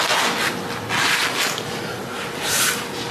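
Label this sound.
rustling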